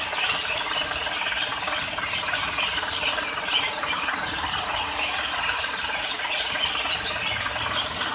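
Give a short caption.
A dense, steady chorus of high chirping and rasping from the lamp-lit trees.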